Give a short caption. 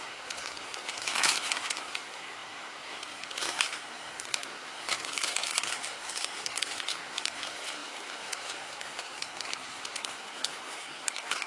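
Thin clear plastic bag crinkling and crackling irregularly as it is handled and opened by hand.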